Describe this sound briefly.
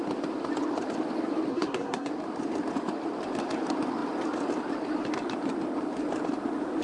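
Ride-on live steam locomotive and its riding car rolling along miniature track: a steady rumble of wheels on the rails with light clicks from the rail joints.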